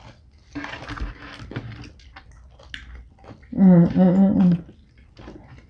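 Close-up chewing and biting of pizza, with many short wet smacks and crunches. About three and a half seconds in, a short voiced sound lasting about a second, like a hummed 'mmm'.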